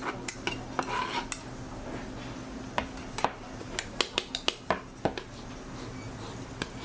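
A metal spatula scrapes and taps on a plastic cutting board as fish-cake paste is spread flat and rolled around a crab stick. There are many sharp clicks, with a quick flurry about three and a half to five seconds in, over a steady low hum.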